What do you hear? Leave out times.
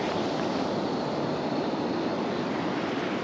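Ocean surf breaking and washing up a sandy beach.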